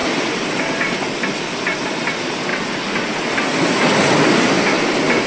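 Surf washing on the shore, a steady rush that swells about four seconds in, with short high chirps repeating about every half second.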